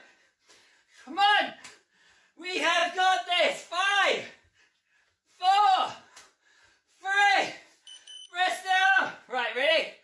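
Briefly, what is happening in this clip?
A man breathing hard while shadowboxing: quick, sharp exhalations in a fast run.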